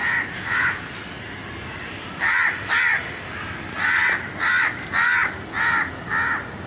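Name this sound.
crow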